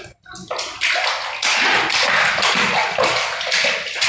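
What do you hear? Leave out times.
Water splashing and sloshing in a small plastic basin as a baby slaps it with its hands. The splashing comes in busy runs of quick slaps.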